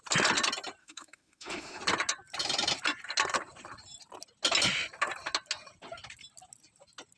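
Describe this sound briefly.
Metal clicking and scraping of hand work on an engine as a new oxygen sensor is threaded into the exhaust manifold. The sound comes in several short, noisy bursts with scattered small clicks between them.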